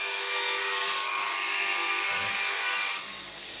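Sima HandSafe bench saw's circular blade cutting through a small block of wood: a loud, steady rasping cut that stops sharply about three seconds in.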